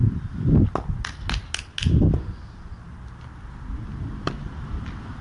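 A quick run of sharp clicks or knocks, about five in just over a second, mixed with low rumbling thumps, then one more click near the end.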